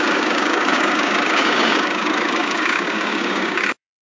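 A truck engine sound running steadily at idle, cut off abruptly just before the end.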